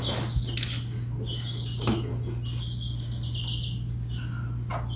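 A few soft knocks and handling noises from a traction drive belt being worked onto the pulleys under a John Deere Z920M zero-turn mower, over a steady low hum, with faint chirping in the background.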